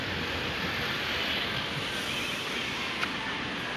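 Steady rushing noise of city road traffic at a crossroads, with a single small click just after three seconds.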